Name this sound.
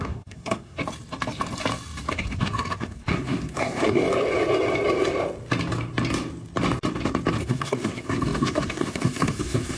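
popcorn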